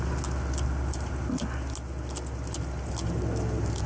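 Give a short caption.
Blue tegu eating feeder roaches from a glass jar: scattered sharp clicks and ticks of the feeding.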